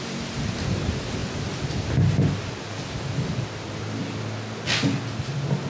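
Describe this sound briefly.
Steady hiss of room noise picked up by a handheld microphone.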